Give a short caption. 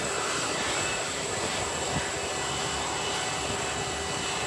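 Concorde's Olympus 593 turbojet engine running steadily on a test stand: an even rushing noise with a steady high turbine whine over it.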